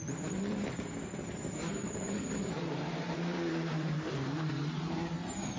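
Semi-truck diesel engines revving hard and launching side by side in a drag race. A high whistle rises about two and a half seconds in and falls away near the end.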